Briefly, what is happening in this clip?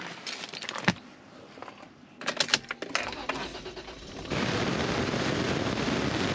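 Keys jangle as the ignition key of a truck is turned.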